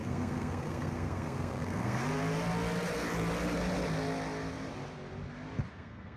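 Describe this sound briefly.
Two drag-racing cars held at high revs on the starting line.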